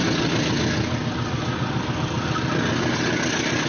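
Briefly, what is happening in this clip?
Diesel engine of a train running steadily close by, a low drone that swells and eases slightly.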